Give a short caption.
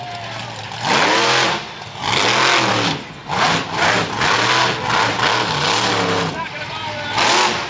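Michigan Ice Monster monster truck's engine revving hard over and over.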